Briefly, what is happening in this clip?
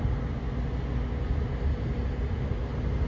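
Gusty wind buffeting the microphone over vehicle engine noise.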